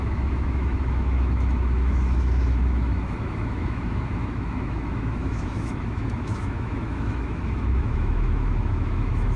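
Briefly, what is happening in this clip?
Car driving slowly, heard from inside the cabin: a continuous low engine and road rumble whose deepest hum shifts between two pitches a few times.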